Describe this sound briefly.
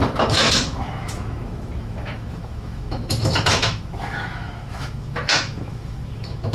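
Metal clinks and clunks of the bearing hub and its bolts being fitted into a steel rough-cut mower deck by hand: scattered sharp knocks in small clusters.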